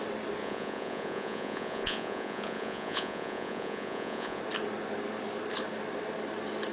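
Neck knife clicking in and out of a moulded kydex sheath: about six sharp plastic clicks spaced a second or so apart, the loudest about two seconds in, over a steady low hum.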